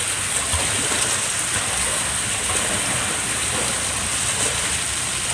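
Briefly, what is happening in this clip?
Water splashing and churning from a swimmer's front-crawl arm strokes and kicks, steady throughout, over a faint low hum.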